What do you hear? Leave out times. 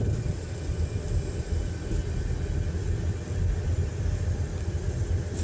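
DB class 605 ICE-TD diesel-electric multiple unit running slowly past, its underfloor diesel engines giving a steady low rumble with a faint higher hum over it, loudest in the first moment.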